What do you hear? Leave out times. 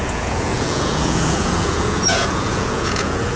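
Road traffic at a city intersection: cars and a van driving past, a steady rumble of engines and tyres.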